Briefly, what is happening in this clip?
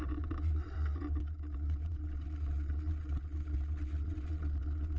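Mountain bike descending a dirt singletrack at speed: heavy wind rumble on the camera microphone over tyre noise on dirt, with the bike rattling and clattering over bumps.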